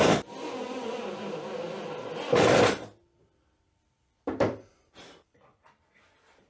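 Cordless drill-driver running as it drives screws into plywood, with two loud bursts of noise, one at the start and one at about two and a half seconds, before the motor stops about three seconds in. A sharp wooden knock follows, then a few light clicks.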